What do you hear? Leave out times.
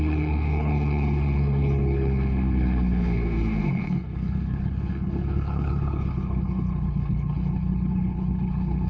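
2015 Subaru WRX's turbocharged FA20 flat-four running through a catless J-pipe and single-wall axle-back, heard right at the tailpipe.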